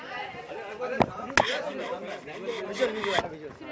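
Background voices of a crowd, cut by a few sharp clicks from press photographers' camera shutters: two close together just over a second in and another near the end.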